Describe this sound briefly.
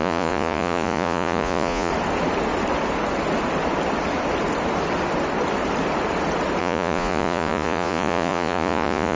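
Mountain river flowing: a steady, even rush of water.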